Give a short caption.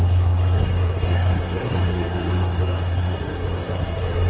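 Diesel commuter-rail locomotive passing close by, its engine rumbling low.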